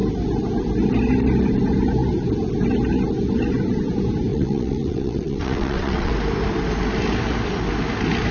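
Heavy diesel earthmoving equipment running, a steady low rumble with no change in pace.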